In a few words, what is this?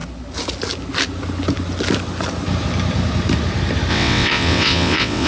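knife batoning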